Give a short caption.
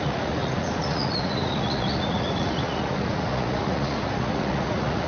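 Crows cawing.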